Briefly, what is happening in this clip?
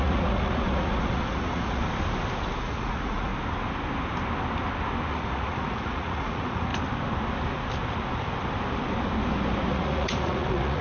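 Steady rush of a fast-flowing brook mixed with road traffic noise.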